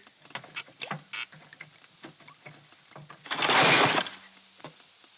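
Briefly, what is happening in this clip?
Broken glass crunching and metal creaking as a man clambers over a crashed, overturned car: a long run of irregular cracks, clicks and crackles.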